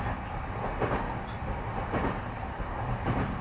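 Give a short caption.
Interior running sound of a JR East E233-5000 series commuter train's motor car at steady speed: a steady hum of the running gear, with the wheels clicking over rail joints in an even rhythm.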